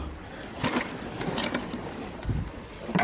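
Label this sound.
oyster bucket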